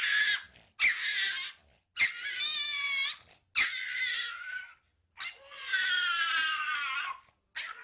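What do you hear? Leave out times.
A small dog yapping several times in short sharp calls.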